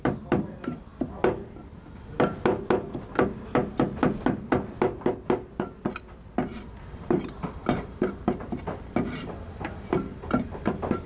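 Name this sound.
cleaver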